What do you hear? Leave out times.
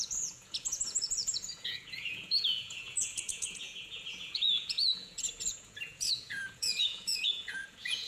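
Chestnut-capped thrush singing continuously.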